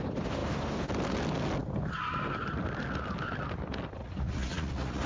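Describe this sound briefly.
Wind buffeting the microphone of a phone held out of a moving Jaguar XF's window, over the car's road noise.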